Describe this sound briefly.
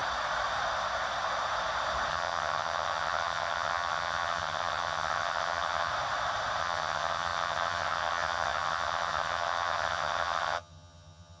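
Steady rushing of stream water over rocks, heard through a camcorder's playback speaker.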